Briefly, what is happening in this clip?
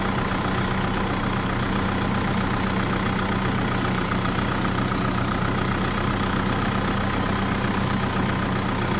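Remote-control toy tractor's motor running steadily, its rear wheels spinning and digging into sand.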